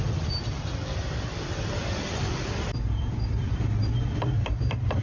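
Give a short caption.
Low street-traffic rumble and hiss beside a charcoal rotisserie.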